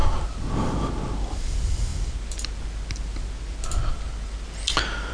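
A few faint, separate clicks of a computer mouse spread over several seconds, the sharpest about four and a half seconds in.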